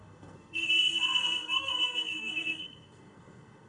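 A loud, steady high-pitched beep or buzzer-like tone starts abruptly about a second in and lasts about two seconds, with a faint voice underneath.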